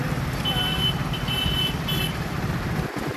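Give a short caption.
Wind rumbling on the microphone during a bicycle ride along a street.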